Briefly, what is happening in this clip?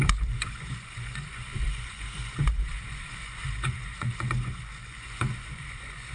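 Water rushing and splashing past the hull of a J/24 keelboat sailing heeled over, with a gusting low rumble of wind on the camera's microphone.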